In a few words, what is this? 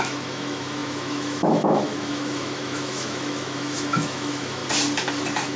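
glass dish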